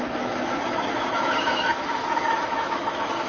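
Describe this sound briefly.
Bandsaw running and ripping a slab of log lengthwise.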